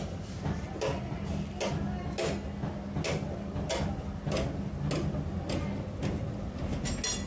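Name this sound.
hand tools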